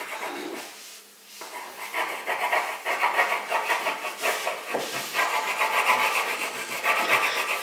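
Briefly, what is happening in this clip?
Wax crayon scribbled rapidly back and forth on paper over a wooden tabletop: a continuous scratchy rubbing.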